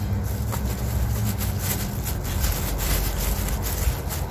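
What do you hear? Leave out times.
Hands pressing soil and crinkling black plastic sheeting around sweet potato slips.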